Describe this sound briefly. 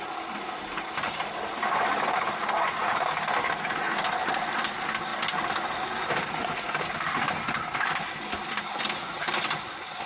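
Train running through station points, heard from the front cab: rapid clicking and rattling of the wheels over switches and rail joints.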